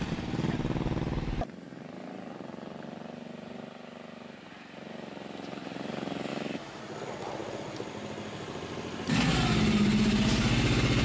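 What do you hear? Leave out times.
Cruiser-style motorcycle engine running.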